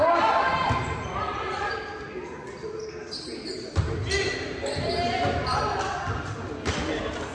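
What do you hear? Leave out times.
Indoor volleyball play in a large, echoing gym: the ball is struck and bounces on the hardwood floor again and again, with players' voices calling out throughout.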